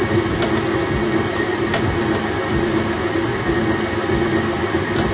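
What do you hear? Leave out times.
Enclosed high-speed 3D printer printing flat out: a steady rush of fan and motion noise with a hum that swells and fades as the toolhead moves, and a couple of faint ticks.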